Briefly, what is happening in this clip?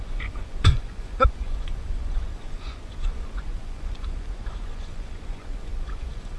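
Paddling an outrigger canoe on calm water: faint small splashes and drips from the paddle strokes over a steady low rumble.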